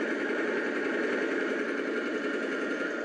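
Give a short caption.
Radio-controlled Sherman tank model's sound unit playing a simulated tank engine, a steady running rumble with a thin high whine over it.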